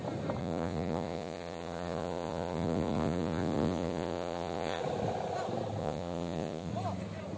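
Steady droning hum of kite hummers (sendaren) on kites flying overhead, mixed with scattered crowd voices and wind on the microphone.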